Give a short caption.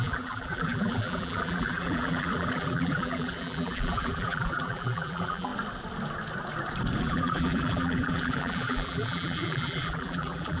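Scuba divers breathing through their regulators underwater, heard muffled through the camera's waterproof housing.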